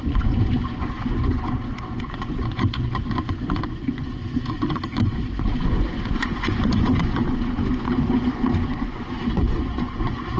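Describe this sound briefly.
Sailing dinghy under way: water rushing and slapping along the hull with wind on the microphone, and frequent sharp knocks from the boat.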